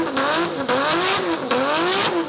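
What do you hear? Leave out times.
A car engine revving over and over.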